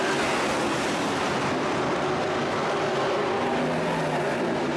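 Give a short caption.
Several dirt-track race trucks running at racing speed, a loud, continuous engine drone with overlapping engine notes.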